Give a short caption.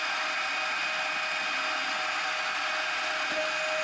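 A CNC router's 0.75 kW spindle running a 2 mm end mill through aluminium angle: a steady high whine over even cutting noise that does not break.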